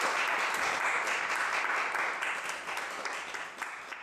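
Audience applauding, dense clapping that gradually fades out over the last couple of seconds.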